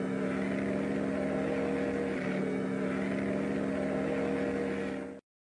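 Ship's horn of the ocean liner SS Andrea Doria sounding one long, steady blast, a low chord of several tones, which cuts off about five seconds in.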